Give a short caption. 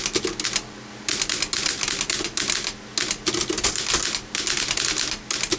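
Wide-carriage manual typewriter typed on in fast runs of sharp keystroke clacks, broken by short pauses.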